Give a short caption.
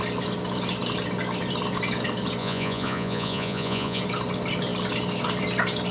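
Water bubbling and trickling in a fish tank: a continuous patter of small pops and drips over a steady low hum.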